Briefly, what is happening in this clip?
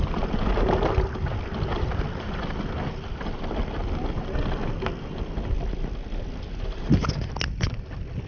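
Bicycle riding over a bumpy dirt trail covered in dry leaves: tyres rolling and crunching, the bike clicking and rattling over bumps, with wind rumbling on the microphone.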